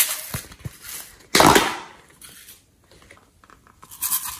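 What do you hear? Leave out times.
Plastic piping bag and plastic trays being handled and squeezed over a tray of slime: irregular rustling and crinkling, with quiet gaps between.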